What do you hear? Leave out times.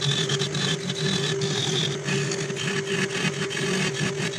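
Nova DVR Saturn wood lathe running with a resin-and-wood pot held on a jam chuck, a gouge scraping and cutting away the tenon, while a steady tone sounds throughout: the peculiar noise this jam chuck makes, cause unknown to the turner.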